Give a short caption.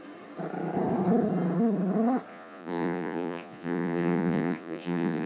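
Adult Pomeranian growling in play during a tug-of-war over a plush toy: several wavering growl bouts.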